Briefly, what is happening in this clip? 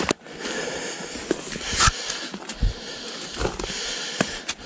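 A hiker breathing heavily while climbing a steep slope, with footsteps on pine needles and several sharp cracks of dry twigs underfoot.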